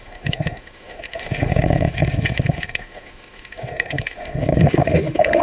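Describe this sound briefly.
Muffled underwater sound through the camera's housing.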